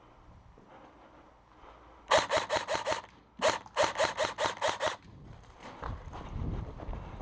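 Airsoft rifle firing two rapid full-auto bursts, each a fast even string of sharp cracks, the second longer than the first. Near the end a low rumbling noise rises.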